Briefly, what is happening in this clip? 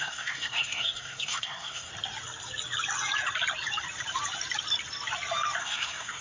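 Wild birds calling.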